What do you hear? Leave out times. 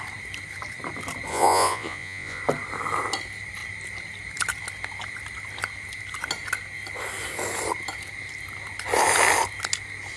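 Close-up eating sounds: a handful of short slurps and sucks as balut eggs and their broth are eaten from the shell.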